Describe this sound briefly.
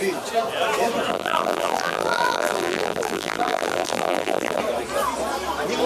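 Several voices of players and spectators at an amateur football match talking and calling out over one another.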